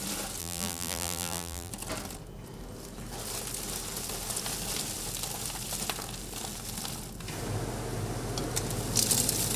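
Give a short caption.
Chicken frying in hot oil with a steady sizzle, along with metal utensils scraping and clanking against pans as the pieces are stirred and tossed, louder and busier in two stretches. The sound changes abruptly several times.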